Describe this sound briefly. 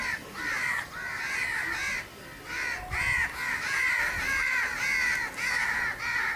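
Birds calling continuously.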